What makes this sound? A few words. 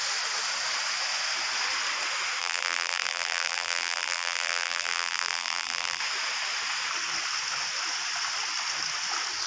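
waterfall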